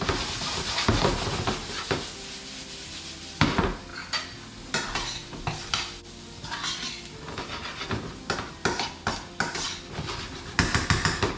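Metal spatula clinking and scraping against a stainless steel frying pan as whole baby potatoes are stirred and tossed, in irregular knocks, over a light frying sizzle.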